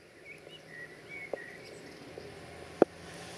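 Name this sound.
rain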